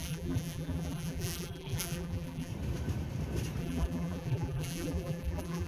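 Coaches of the Mumbai CSMT–Howrah Mail passenger train running along the track, heard from an open coach doorway: a steady rumble of wheels on rail with a hiss and occasional short clacks.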